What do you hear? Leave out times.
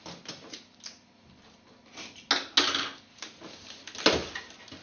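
Scissors snipping and sliding through packing tape on a small cardboard box, in scattered clicks.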